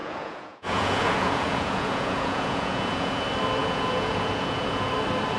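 A faint swelling hiss, then, about a second in, a loud steady rushing roar cuts in abruptly, with a faint steady whine in it.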